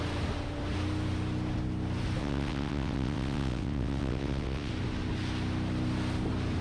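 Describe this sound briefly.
A motorboat under way: its engine running steadily under wind buffeting the microphone and water rushing and splashing along the hull.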